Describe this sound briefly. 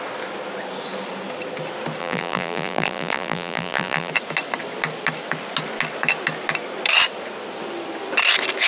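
Shovel blade scraping and knocking on an asphalt court as caked dirt and grass are pried up: many short clicks and scrapes.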